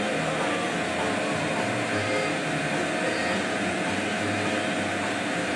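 Steady machinery noise: a loud, even rushing hum with a constant mid-pitched whine running through it.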